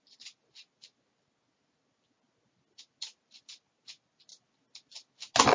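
Tiny 3 cm MeiLong keychain 3x3 puzzle cube being turned quickly in a speed solve: short plastic clicks of the layers turning, a pause of about two seconds, then more clicks. About five and a half seconds in comes a loud slap of hands coming down on the speed-stacks timer to stop it.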